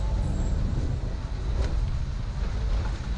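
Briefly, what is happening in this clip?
Open-air tour trolley's engine running with a heavy low rumble as it drives.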